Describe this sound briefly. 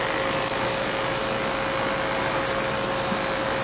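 Electric pet clippers running steadily as they shave a patch of fur on a dog's neck, a constant motor hum with one clear steady tone.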